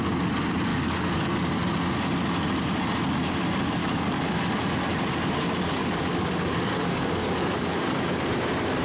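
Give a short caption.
Kubota rice combine harvester's diesel engine and threshing machinery running steadily under load as it cuts the standing rice.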